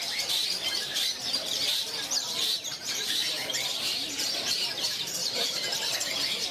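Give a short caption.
Many caged long-tailed shrikes (cendet) singing at once: a dense, unbroken chorus of overlapping chirps and trills.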